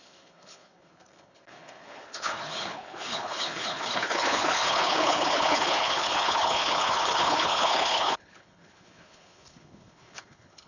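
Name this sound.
truck engine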